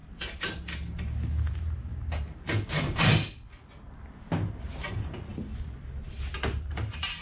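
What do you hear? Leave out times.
Aluminium angle profiles knocked and clattered against a workbench while being handled: a run of irregular knocks.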